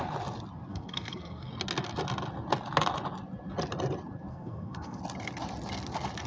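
Small hard pieces of cinder (burnt hard-coke waste) clicking and rattling as they are scooped by hand from a ceramic bowl and poured onto gravel in a terracotta pot. It is a scatter of light clicks, with a few sharper ones about one and a half to two and a half seconds in.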